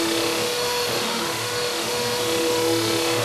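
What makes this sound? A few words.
vacuum cleaner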